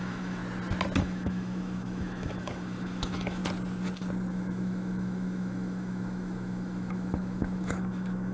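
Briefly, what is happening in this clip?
Steady low hum with a few light clicks.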